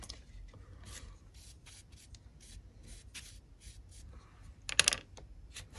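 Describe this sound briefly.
Small handling noises on a workbench.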